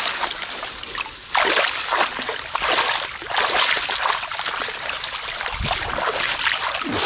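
Water splashing and sloshing in irregular surges about a second apart, with a dull thud near the end.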